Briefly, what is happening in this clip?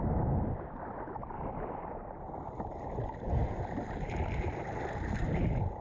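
Seawater sloshing and splashing around a surfboard as a surfer paddles through choppy water, picked up on a board-mounted action camera, with uneven surges from the paddle strokes.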